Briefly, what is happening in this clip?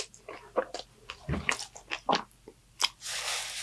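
Close-up biting and chewing of a sauce-soaked homemade taco: wet, crunchy mouth sounds in irregular bursts.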